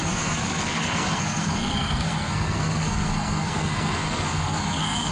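Outdoor ambience: a steady low hum under an even hiss, with two short high chirps about three seconds apart.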